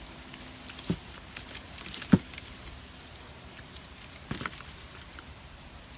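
Handling of a leafy bunch of marian plums: leaves rustle and a fruit is pulled off its stem. There are a few sharp clicks, the loudest about two seconds in.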